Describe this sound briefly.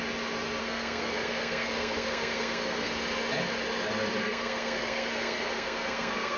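Steady whir and hum of equipment cooling fans.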